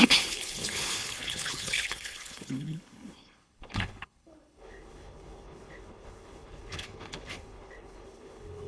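A loud rushing noise for about three seconds, then a single thump. After it come a steady low hum with faint, evenly spaced high beeps and a few quick clicks.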